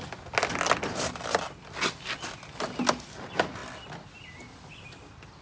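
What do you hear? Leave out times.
Irregular sharp clicks and knocks of a vinyl siding outside corner piece being flexed and pressed into the siding channels by hand.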